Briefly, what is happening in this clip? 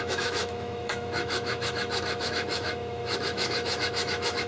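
A small hand saw scraping back and forth across a clear polycarbonate tube, scoring a shallow groove as the tube is turned. The quick, even strokes start faintly and grow stronger, in runs with short pauses.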